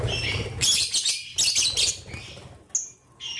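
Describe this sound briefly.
Budgerigars and lovebirds in an aviary calling constantly, a busy run of high-pitched squawks and chirps with a few brief pauses, mixed with wing flapping as birds fly across the cage.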